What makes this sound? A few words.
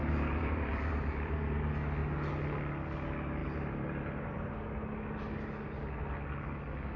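engine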